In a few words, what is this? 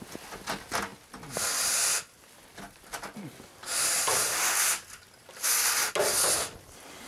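chimney brush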